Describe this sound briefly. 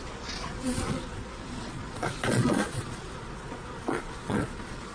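Honeybees buzzing in short passes close by, a series of separate brief buzzes rather than a steady hum.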